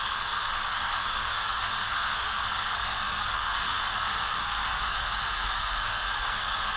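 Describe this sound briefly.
Simulated diesel prime mover of a Siemens SC-44 Charger (Cummins QSK95) from a TCS WOWSOUND decoder, played through an N scale model locomotive's small speaker, running steadily. A high turbo-like whine over it steps up in pitch several times as the throttle is notched up.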